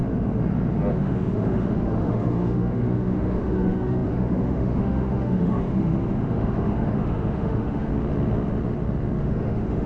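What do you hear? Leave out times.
Small motorcycle engine running steadily while riding at speed, its pitch shifting slightly with the throttle, over a heavy rush of wind and road noise on the camera's microphone.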